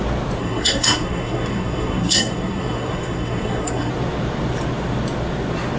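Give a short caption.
Metal chopsticks clicking together and tapping on dishes while eating: about a dozen sharp, separate clicks at irregular intervals, over a low room hum.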